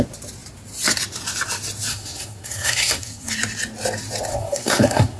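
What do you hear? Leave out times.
Scissors snipping small pieces of patterned paper, with irregular sharp snips among the rustle of paper being handled.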